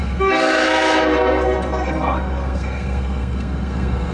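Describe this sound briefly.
LIRR DE30AC diesel-electric locomotive sounding its horn in the grade-crossing pattern, long, long, short, long, each blast a chord of several tones, over the steady low rumble of its diesel engine. After the last blast the locomotive and its coaches roll on past with the engine still running and scattered wheel clicks on the rails.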